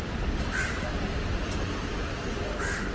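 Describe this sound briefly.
A crow cawing.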